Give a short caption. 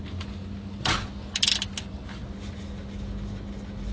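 Scattered metallic clicks and knocks as the drain plug of a Ford Transit Connect's oil pan is worked loose and unscrewed, over a steady low hum.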